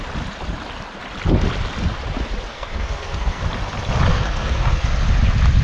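Wind buffeting the microphone as a gusty low rumble over the rush of a river, with one dull thump about one and a half seconds in.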